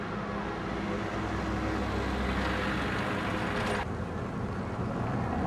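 Street traffic: a steady rumble of engines, with one vehicle growing louder over a couple of seconds. Its sound cuts off abruptly about two-thirds of the way through, where a quieter traffic background takes over.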